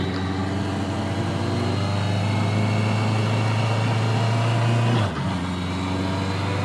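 Honda CBR650R's inline-four engine running at steady light throttle while riding, its pitch creeping slightly up, with a brief dip in the engine sound about four and a half seconds in.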